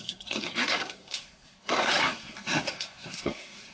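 Clinks and clunks of metal parts handled on a workbench as a Volkswagen Beetle brake drum is taken off its drilling template and lifted, with a louder clatter about two seconds in.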